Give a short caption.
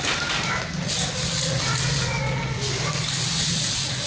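Aerosol spray-paint can hissing as paint is sprayed, in repeated short sprays.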